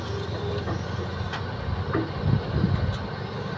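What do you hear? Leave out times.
Hitachi hydraulic excavator's diesel engine running steadily under load as it works the bucket.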